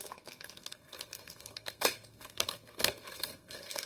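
Packaging crinkling and rustling in irregular crackles as Bakugan cards are pulled out of their pack, with a few louder snaps about two and three seconds in.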